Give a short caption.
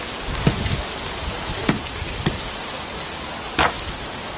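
Shovel driven repeatedly into the bottom of a planting hole to tamp the soil, making about seven dull, irregularly spaced thuds. The base is being packed solid so the tree will not sink later.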